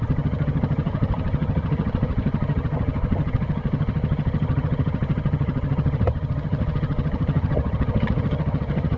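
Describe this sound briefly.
Off-road motorcycle engine running at steady low revs as the bike is ridden slowly over a rough dirt track.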